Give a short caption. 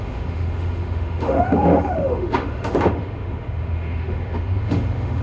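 Low, steady rumble of a snowplow pickup truck driving off.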